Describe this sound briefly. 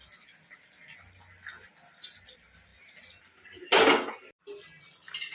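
Hot water pouring and splashing out of a pot of par-boiled rice into a stainless-steel colander as the rice is drained.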